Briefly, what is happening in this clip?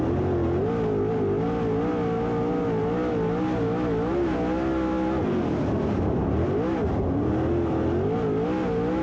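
Dirt late model race car engine at racing speed, its pitch rising and falling over and over as the throttle is opened and lifted.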